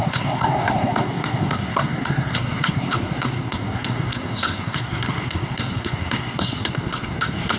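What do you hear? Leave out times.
Wooden pestle pounding red chillies in a half coconut shell.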